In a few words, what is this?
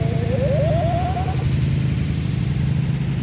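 motor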